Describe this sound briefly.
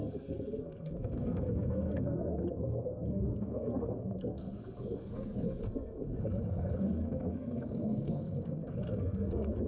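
Underwater bubbling and churning from scuba divers' exhaled bubbles and waves at the surface, heard as a muffled rumble that swells and dips unevenly.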